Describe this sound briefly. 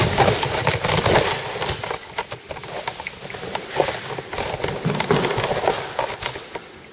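A T-bar applicator dragging and spreading wet floor finish across a wood floor. It makes soft swishes with scattered, irregular clicks and taps.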